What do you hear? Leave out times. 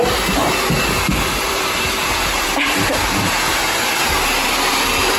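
Handheld hair dryer running steadily while a young puppy being dried gives several short barks and yips over it.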